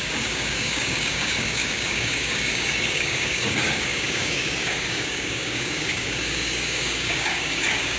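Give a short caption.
Diesel construction machinery running steadily.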